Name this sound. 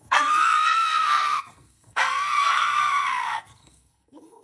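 dog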